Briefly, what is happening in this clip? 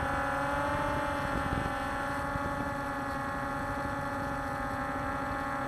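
Multirotor camera drone's motors and propellers whining steadily in hover, picked up by the drone's own onboard camera.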